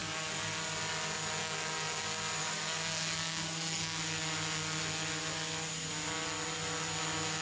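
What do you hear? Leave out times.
Small 3D-printed quadcopter hovering: its four electric motors and propellers give a loud, steady whine of several tones together.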